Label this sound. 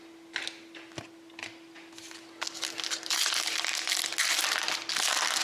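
plastic wrapper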